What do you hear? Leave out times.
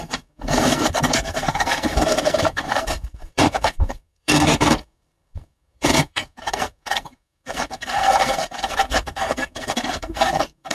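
Cooking in a frying pan: a spoon scraping and stirring through the pan, over the crackle and sizzle of spices and dal frying in oil.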